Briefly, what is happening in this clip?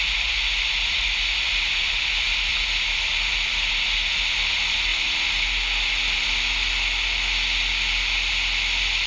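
Steady rush of airflow over a wing-mounted camera on a Diamond DA-40 single-engine light aircraft in flight on final approach, with the engine and propeller droning underneath.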